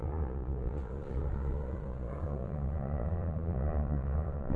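Wind buffeting the camera microphone: a steady, gusty low rumble.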